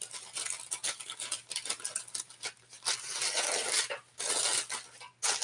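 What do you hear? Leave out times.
Parchment paper rustling and crinkling in irregular bursts as its edges are folded under to fit a baking tray.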